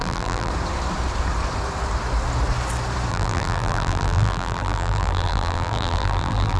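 Steady low rumble of wind buffeting the microphone outdoors, with a few faint bird chirps near the start and again in the second half.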